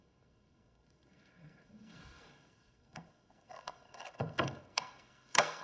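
Plastic tools and cups handled on a work table: a soft swish about one and a half seconds in, then a run of light clicks and knocks, the sharpest just before the end.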